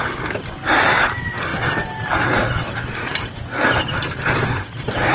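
Bicycle being pushed along a dirt path on foot: uneven crunching steps on dirt and gravel, about one a second, with the rear freewheel ticking as the wheel rolls.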